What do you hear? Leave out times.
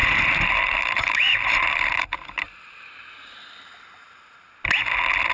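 Novak Ballistic 8.5 brushless motor and drivetrain of a Losi XXX 2WD RC buggy, heard from on board. Its whine rises and falls in pitch as the buggy speeds up and slows, over the rolling noise of the tyres on asphalt.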